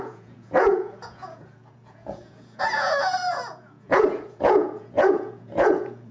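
A dog barking in loud single barks, two near the start and four close together in the second half. Between them, about two and a half seconds in, a squeezed rubber chicken toy lets out one squawk lasting about a second.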